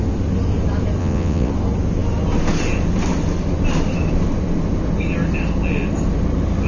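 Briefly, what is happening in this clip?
City bus running along the road, heard from inside the cabin: a loud, steady low drone of engine and road noise, with a few low engine tones that shift slightly as it drives.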